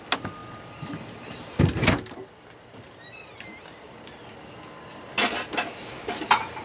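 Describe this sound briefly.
Dry cat kibble rattling and crunching as a crowd of cats eats from plates.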